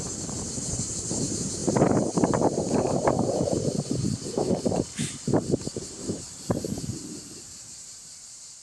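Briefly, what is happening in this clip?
A steady high-pitched insect chorus.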